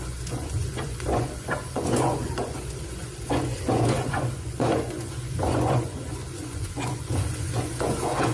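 Chopped onions sizzling in oil in a nonstick frying pan, with a spatula scraping and stirring them in irregular strokes. The onions are being fried on low heat until they turn reddish-brown.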